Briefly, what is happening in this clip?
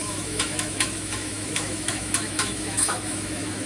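Metal hibachi spatula scraping and clicking against a flat-top teppanyaki griddle as it chops and spreads a mound of rice, with a steady sizzle underneath.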